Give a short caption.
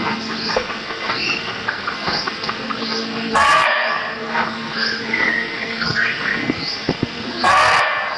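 Barking deer (red muntjac) calling.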